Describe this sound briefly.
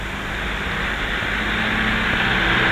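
Ford Major 4000 tractor engine running as the tractor drives closer, growing steadily louder.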